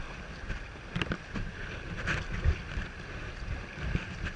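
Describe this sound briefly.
River water splashing around a moving kayak, with wind rumbling on the microphone and a few sharp knocks.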